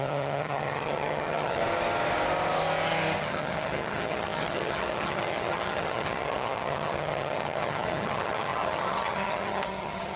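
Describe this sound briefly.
Spec Miata race car's inline-four engine running hard, heard from inside the cabin over road and wind noise. The revs rise and fall through gear changes.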